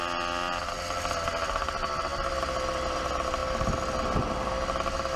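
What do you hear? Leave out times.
YD100 two-stroke motorized-bicycle engine running under way with a high buzz.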